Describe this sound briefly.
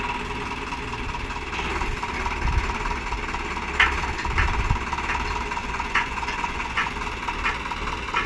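Sonalika tractor's diesel engine running at a low idle.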